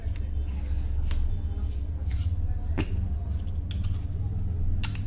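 Plastic diffuser caps being handled, pulled off and pushed onto the head of a rechargeable LED torch: a handful of scattered sharp plastic clicks and taps over a steady low hum.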